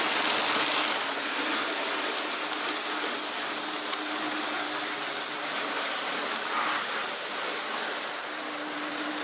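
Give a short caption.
N-scale model trains running on the track: a steady small-motor hum with rolling wheel noise.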